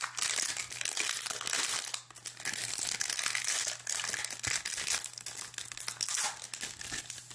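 Crinkling of a 2016 Topps baseball card pack wrapper being handled and pulled apart, in irregular crackles with a short lull about two seconds in.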